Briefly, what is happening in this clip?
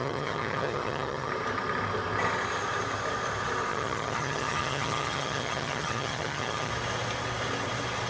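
Harbor Freight 4x6 metal-cutting bandsaw running and sawing through a metal bar.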